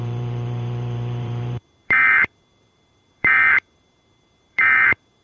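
A steady buzzing hum cuts off about one and a half seconds in. Three short, identical bursts of high warbling data tones follow, evenly spaced: the Emergency Alert System's SAME end-of-message code that closes an alert broadcast.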